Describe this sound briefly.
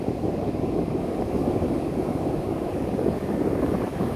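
Ocean surf washing up a beach: a steady rush of waves.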